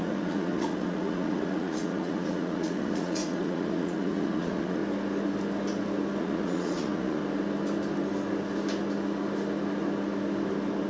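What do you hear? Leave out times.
Steady mechanical hum from a running motor or appliance, even in level throughout.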